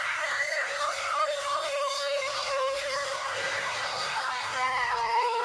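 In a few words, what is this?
siren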